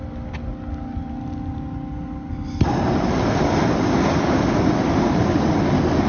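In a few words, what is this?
gas torch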